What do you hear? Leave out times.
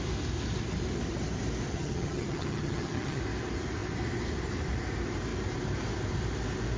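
A car driving through heavy rain, heard from inside the cabin: a steady, loud rush of rain on the roof and windshield over the rumble of tyres and engine.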